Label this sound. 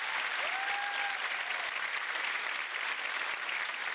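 crowd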